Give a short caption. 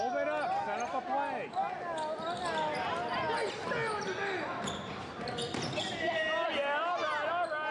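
Basketball game on a hardwood gym floor: sneakers squeaking, the ball bouncing and voices from players and spectators in an echoing hall.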